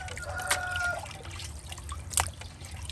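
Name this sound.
rooster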